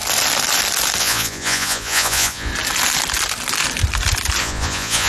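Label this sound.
rustling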